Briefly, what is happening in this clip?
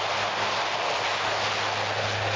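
C-130 Hercules four-engine turboprop running as the aircraft rolls along the ground: a steady rushing noise.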